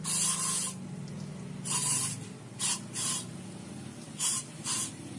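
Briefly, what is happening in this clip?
Aerosol can of injection cleaner sprayed into the intake port in about ten short hisses of varying length, to dissolve heavy carbon deposits.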